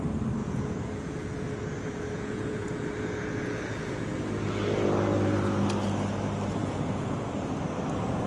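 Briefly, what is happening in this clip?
Outdoor background noise with a passing motor vehicle.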